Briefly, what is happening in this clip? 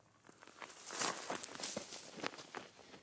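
Crunching and crackling on gravel and dry brush.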